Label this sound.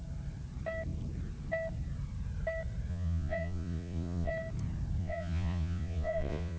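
heart monitor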